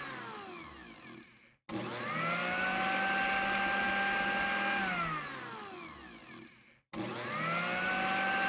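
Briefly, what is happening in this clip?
Electric blender motor switched on and off again and again.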